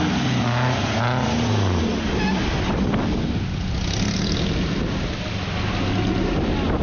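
Off-road 4x4 engine revving in repeated short rises and falls, then running steadily at high revs. The sound cuts out for an instant near the end.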